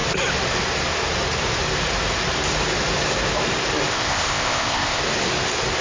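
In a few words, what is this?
footsteps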